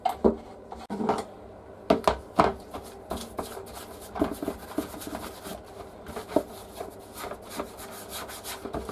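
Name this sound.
brush scrubbing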